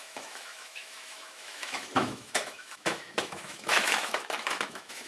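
Rustling and handling noises in quick bursts from about one and a half seconds in, as a bag is set down and a plastic box lid is opened.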